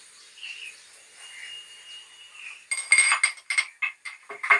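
Stainless-steel kitchen vessels clanking and clinking against each other, with a metallic ring. There is a quick run of knocks from about three seconds in to the end, as utensils are handled on a stacked shelf.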